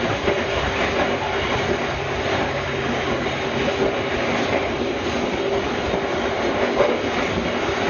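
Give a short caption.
Passenger train running along the track, heard from inside an economy-class carriage: a steady rumble of wheels on rails with a constant hum over it.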